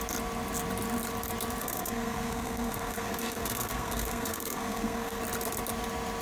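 Computer keyboard typing: a steady run of light key clicks as a line of text is typed. Underneath is a faint steady hum.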